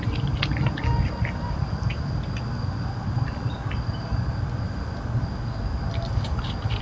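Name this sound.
animal chewing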